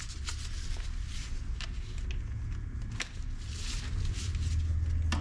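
Cordless power tool motor running steadily as it spins out a brake caliper bolt, louder from about halfway and stopping just after the end, with a few light clicks and knocks of the tool and socket before it.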